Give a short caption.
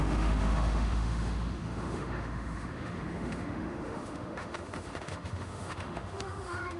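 A cardboard toy box being opened and a plastic toy van drawn out: scattered rustles and sharp clicks.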